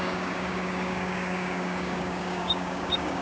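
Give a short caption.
Electric-powered quarter-scale RC Piper Cub with a 20x6 propeller droning steadily overhead on a landing approach.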